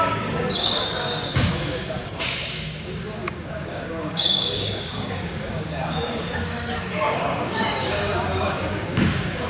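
Basketball bouncing on an indoor court floor, several separate bounces with the last near the end, amid many short high-pitched squeaks from sneakers on the court and voices in a large gym.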